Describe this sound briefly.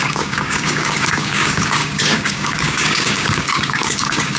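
Pembroke Welsh corgi lapping broth and eating from a foil dish.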